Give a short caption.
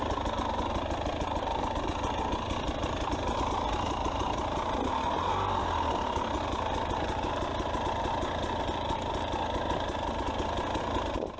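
2021 KTM 300 XC-W's single-cylinder two-stroke engine running steadily at low revs, its firing pulses even throughout.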